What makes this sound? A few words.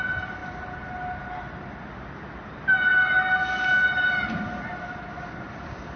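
train horn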